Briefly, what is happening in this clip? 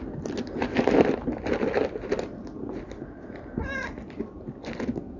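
Cat treats rattling and rustling in a plastic Temptations treat container as a hand digs out a handful, in several noisy bursts. Between them a cat gives a couple of soft, short trills.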